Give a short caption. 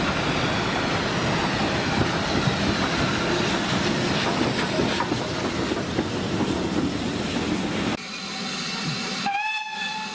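A steam train running past, heard as a loud continuous rushing noise.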